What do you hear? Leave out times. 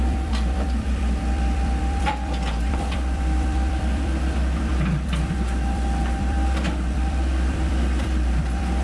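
Komatsu PC78US mini excavator's diesel engine running steadily under load, with a thin steady whine over it. Scattered knocks and crashes of brick and concrete rubble as the bucket works the debris.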